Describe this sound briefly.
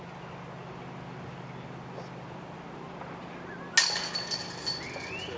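A putted disc hits the hanging chains of a metal disc golf basket.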